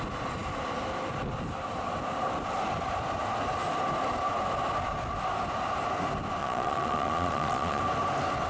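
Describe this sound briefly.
Zürich tram running along the street, heard through an open window: steady rolling and motor noise with a humming tone.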